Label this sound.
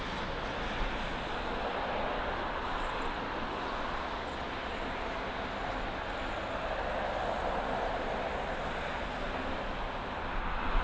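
jet engine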